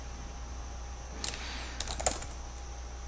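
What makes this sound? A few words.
computer clicks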